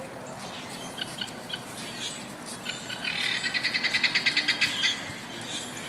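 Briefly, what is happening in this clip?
A bird calling.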